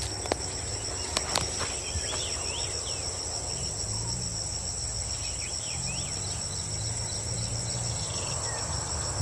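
Steady chorus of insects such as crickets, two high continuous buzzing tones, over a low rumble that grows louder near the end. A few sharp clicks come early and short chirps are scattered through it.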